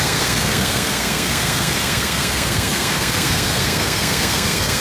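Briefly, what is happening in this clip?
Waterfall rushing steadily, a dense even noise of falling water.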